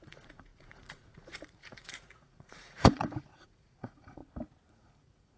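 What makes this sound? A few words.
quadcopter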